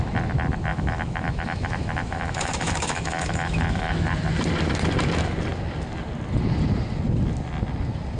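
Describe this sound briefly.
Ride on a Garaventa CTEC high-speed quad chairlift: wind rumbling on the microphone.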